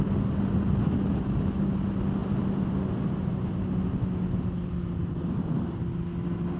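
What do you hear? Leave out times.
Honda CBR600RR's inline-four engine running at a steady highway cruise, its pitch creeping slowly upward with two small dips.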